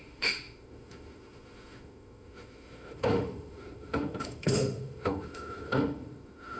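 A handful of light metal clinks and knocks as a steel gas inlet pipe is turned and unthreaded from a furnace gas valve held with a wrench, the loudest knock nearly five seconds in.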